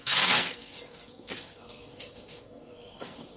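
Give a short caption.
Loose coins clinking and rattling against each other in a plastic bowl as a hand stirs and picks through them, a rapid, dense run of small clicks.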